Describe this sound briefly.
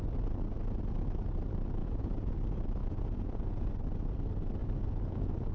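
Harley-Davidson Sport Glide's V-twin engine running steadily at highway cruising speed, a low even drone, with wind noise on the microphone.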